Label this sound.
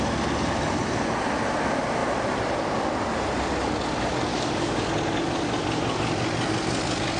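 diesel locomotive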